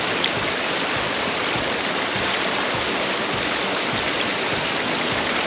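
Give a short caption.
Fast-flowing river rushing steadily, a constant noise of water with no change in level.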